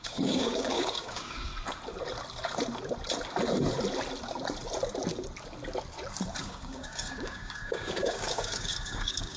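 Water splashing irregularly at a pond's edge as a hooked carp thrashes at the surface, the loudest splash about three and a half seconds in.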